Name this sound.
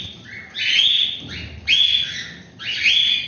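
cockatiel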